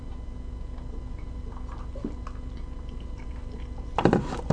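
A person eating: faint sipping through a straw, then chewing, over a steady low hum. A brief louder burst of sound comes about four seconds in.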